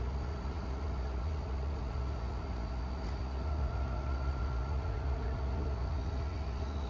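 Barge-mounted mobile crane's engine running with a steady low drone and hum while the crane holds and lowers a boat in its slings.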